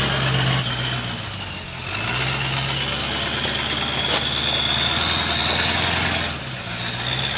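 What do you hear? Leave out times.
A 1996 Ford F-350's 7.3 L Powerstroke turbo-diesel working under load at low speed, climbing a steep rocky trail in four-wheel drive and a low gear.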